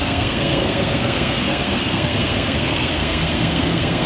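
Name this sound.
tram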